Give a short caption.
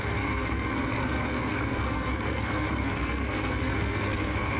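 Ultralight aircraft's engine running steadily at flight power, a loud continuous drone mixed with the rush of air over the open airframe.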